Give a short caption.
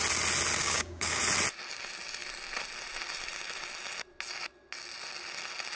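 Arc crackling as a 1/8-inch 6010 stick electrode burns at 100 amps DCEP on a Tooliom TL-200T welder.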